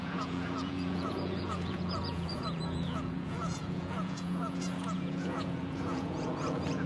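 Geese honking over and over, about two or three calls a second, over a steady low hum.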